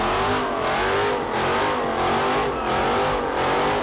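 A car doing a burnout: the engine is held at high revs and the tires squeal with a wavering pitch, pulsing in regular surges.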